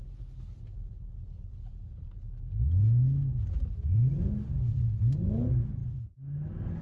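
Mercedes CLK's naturally aspirated 5.0-litre V8 running steadily, then revved three times in quick succession, each rev rising and falling in pitch, with a brief sudden dropout near the end.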